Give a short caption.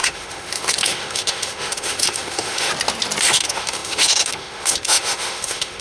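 Steel snow-chain links of a Maggi Trak chain jangling and clinking irregularly as the chain is handled and laid around a car tyre.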